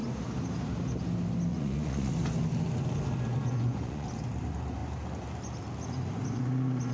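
Cars driving by at a street railroad crossing, with a steady low engine hum underneath.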